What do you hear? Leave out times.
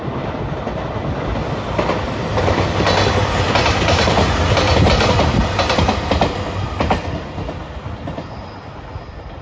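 JR Shikoku 2700 series diesel train passing close by: the engines hum under the noise.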